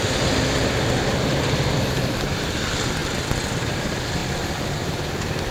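Steady traffic noise while moving slowly past a large cargo truck on a rough road: a low engine rumble with road and tyre noise.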